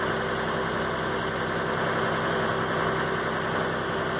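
Fishing boat's engine running steadily at an even, unchanging speed.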